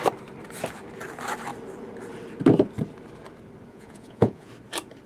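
Hands handling a cardboard trading-card box and a hard plastic card holder: scattered taps, clicks and scrapes, the sharpest about two and four seconds in.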